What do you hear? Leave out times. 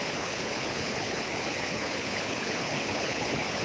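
Waterfall pouring into a rocky pool and stream: a steady, unbroken rush of water.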